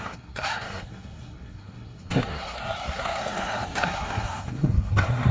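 Electric motor whine of an XRAY 1/8-scale electric RC buggy, gliding up and down in pitch as it speeds up and slows. It starts with a sharp click about two seconds in, and a low rumble grows louder in the second half.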